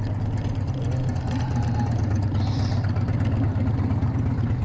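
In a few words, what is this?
traffic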